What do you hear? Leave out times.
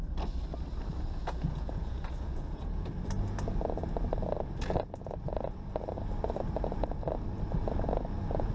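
4x4 driving slowly over a rutted, muddy track.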